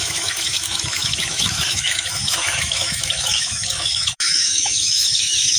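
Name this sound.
pouring liquid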